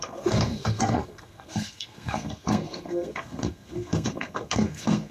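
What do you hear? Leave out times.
Plastic smoke alarm being twisted and worked against its ceiling mounting base: irregular clicks, knocks and plastic-on-plastic scraping.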